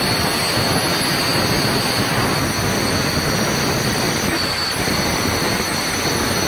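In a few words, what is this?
angle grinder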